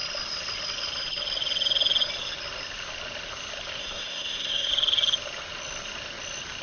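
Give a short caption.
Night woodland chorus.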